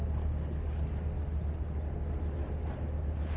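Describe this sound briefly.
Seaside ambience: waves and water wash over a strong, steady low rumble that does not let up.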